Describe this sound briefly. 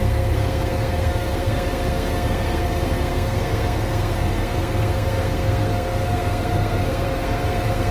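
Heavy diesel machinery of a concrete mixer truck and a Schwing truck-mounted concrete pump running steadily while the mixer feeds concrete into the pump's hopper. There is a constant low rumble with a steady higher whine over it.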